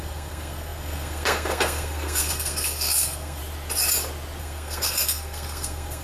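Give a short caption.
Metal parts of a TH400 transmission clinking and knocking against each other and the steel workbench as they are handled.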